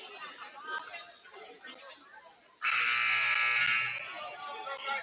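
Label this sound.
scoreboard horn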